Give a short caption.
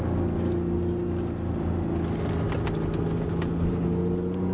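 Supercharged Acura NSX V6 engine heard from inside the cabin as the car is driven hard, the engine note climbing in pitch under acceleration and dropping back between pulls several times.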